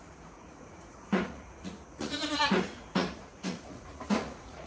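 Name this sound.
goat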